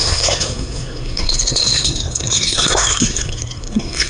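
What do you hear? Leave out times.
Close-miked wet, crackling ASMR trigger sounds in a long run of short, irregular bursts.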